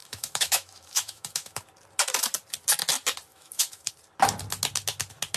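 Silver duct tape being pulled off the roll, a rapid crackling run of clicks repeated in about four pulls with short pauses between.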